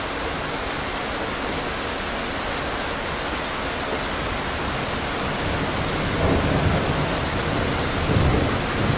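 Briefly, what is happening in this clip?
Steady heavy rain pouring down in an even hiss.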